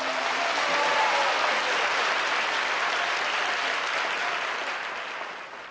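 Studio audience applauding, beginning as the last sung note ends and fading away near the end.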